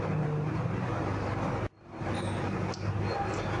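Steady, loud rushing background noise with a low hum underneath, dropping out abruptly for a moment about two seconds in and then coming back.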